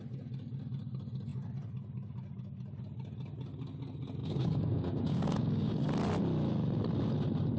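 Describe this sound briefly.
Chevrolet 350 small-block V8 exhaust through glasspack mufflers welded straight to the header collectors, idling with a steady rumble.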